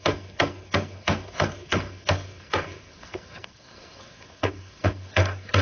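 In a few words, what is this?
bamboo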